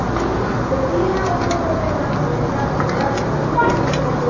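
Small clicks and taps of a plastic mini RC submarine being handled and worked with a small screwdriver, with one sharper click near the end.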